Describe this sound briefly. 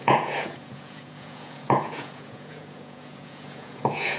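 Kitchen knife slicing a ball of mozzarella on a wooden cutting board.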